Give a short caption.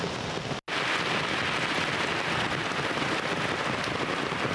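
Heavy rain pouring steadily onto puddled ground, a dense even hiss.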